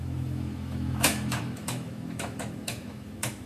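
Plastic parts of an opened Canon G3020 inkjet printer being handled and pressed into place: a run of sharp plastic clicks and knocks, irregularly spaced, starting about a second in. A low steady hum sits under the first half.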